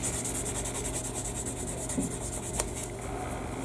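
Sanding stick rubbed in quick back-and-forth strokes over a small plastic model-kit part, a soft steady scratching, smoothing off the nubs left where the part was cut from the sprue.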